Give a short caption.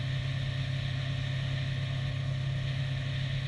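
Motorcycle engine running at a steady cruising speed: one constant low hum with no change in pitch or loudness.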